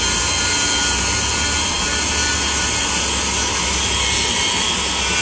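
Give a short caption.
High-speed rotary carving tool running steadily as it grinds walrus ivory, a continuous high-pitched whine with grinding noise.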